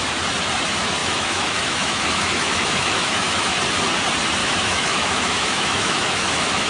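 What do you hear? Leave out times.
Water rushing steadily over a series of low limestone cascade steps into pools.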